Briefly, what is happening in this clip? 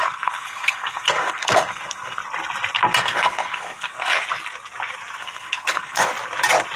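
Wooden spatula stirring a thick, saucy pan of braised monkfish and bean sprouts, with irregular scrapes and clinks against the pan and wet sounds of the sauce. Starch slurry has just gone in to thicken the sauce.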